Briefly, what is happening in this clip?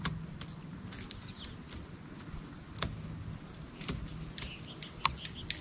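Downy woodpecker pecking and picking through seed on a mesh tray feeder: irregular sharp clicks and taps of bill on seed, over a faint steady low hum.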